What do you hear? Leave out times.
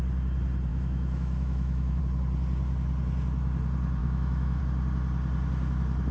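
An engine running at a steady speed: a loud, even low drone that does not change in pitch.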